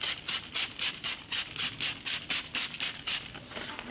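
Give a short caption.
A hand trigger spray bottle is pumped rapidly, spraying liquid onto an alloy wheel and tyre.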